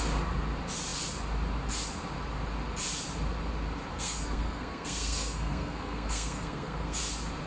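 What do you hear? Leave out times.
Railway station platform ambience.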